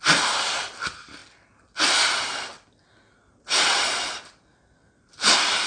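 Breath pushed into a plastic bag held over the mouth: four airy puffs, each about a second long and evenly spaced about a second and a half apart.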